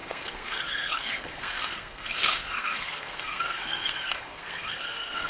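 Fishing reel whirring faintly in short spells while a hooked fish is fought, the pitch rising and falling with each spell, over a soft hiss. A brief rush of noise comes about two and a half seconds in.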